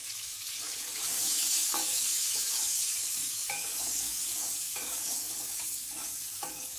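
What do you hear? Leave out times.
Whole potatoes sizzling in hot mustard oil in a kadhai, turned with a wooden spatula that knocks now and then against the pan.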